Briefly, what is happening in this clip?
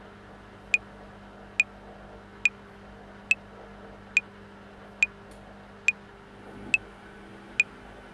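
Top-loading washing machine running on a cotton 60° wash with a steady hum.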